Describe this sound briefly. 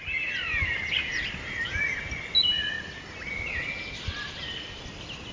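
Several songbirds singing at once.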